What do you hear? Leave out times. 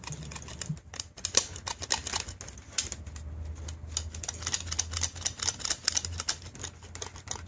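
Rapid, irregular clicking and tapping of the hard plastic throttle pedal and its attached throttle position sensor as it is squeezed and released by hand.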